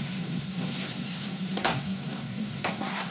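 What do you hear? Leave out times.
Julienned carrots, cauliflower and onion sizzling in hot oil in a pan while a slotted metal spatula stirs them, with irregular clicks and scrapes of the spatula against the pan. A steady low hum runs underneath.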